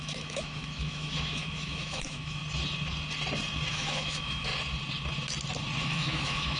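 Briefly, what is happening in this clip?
Young bamboo side shoots snapping with sharp pops as they are broken off the base of a clump by hand. There are about ten snaps at uneven intervals.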